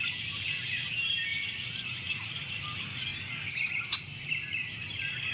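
Many small birds chirping and singing at once, a dense chorus of quick rising and falling calls over a low steady hum, with one sharp click about midway.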